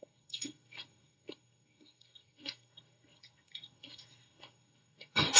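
Eating sounds: chewing in short separate bites. Near the end, a metal fork strikes a ceramic plate with a sharp clink that rings and fades over about a second.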